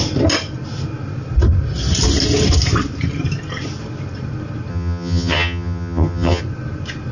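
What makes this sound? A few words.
water tap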